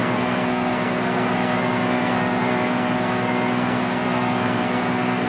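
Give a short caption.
The diesel engine of a stationary Hitachi RHN diesel railcar runs at raised revs with a loud, steady exhaust drone. It is running up to charge the air brake system for a brake test.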